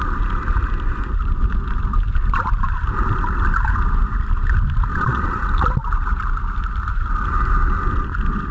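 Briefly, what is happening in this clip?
Muffled water noise heard through a camera held underwater: a steady low rumble with a constant hiss on top.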